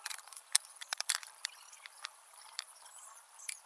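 Hollow green bamboo pieces clicking and knocking lightly as they are handled and set down on a tabletop: sparse sharp clicks, most of them in the first second and a half, fewer after.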